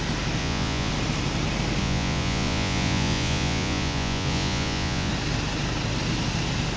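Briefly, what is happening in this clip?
A steady, loud mechanical rumble and hiss with a low hum, the sound of a running motor or engine.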